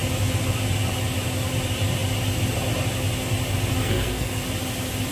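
TIG welding arc on a steel pipe joint, a steady even hiss with a low electrical hum underneath.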